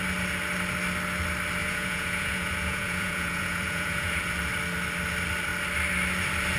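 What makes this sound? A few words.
snowmobile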